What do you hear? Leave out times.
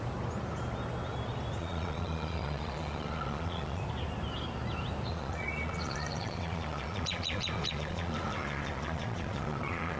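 Songbirds chirping in the woods.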